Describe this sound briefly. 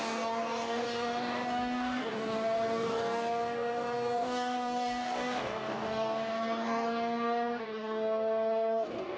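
Formula 1 car's 1.6-litre turbocharged V6 hybrid engine accelerating hard out of a corner and running up through the gears, each upshift a sudden drop in pitch.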